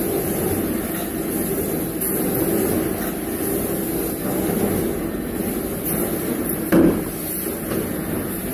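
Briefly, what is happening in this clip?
Carpet-cleaning extraction wand, a 14-inch titanium wand fed by a small truck-mount unit, pulled in strokes across carpet. The suction runs as a steady drone with a constant hum and a high hiss that swells and fades in a regular rhythm.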